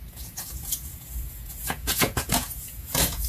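Tarot cards handled in the hand: faint, short flicking and sliding clicks as cards are drawn from the deck, in a cluster about two seconds in and a stronger one just after three seconds.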